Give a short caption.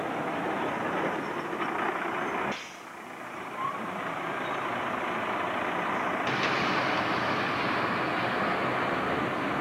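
City buses and street traffic running: steady engine noise with traffic hum.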